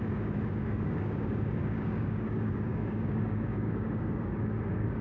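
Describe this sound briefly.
Steady road and engine noise inside a moving car's cabin at highway speed, a constant low drone.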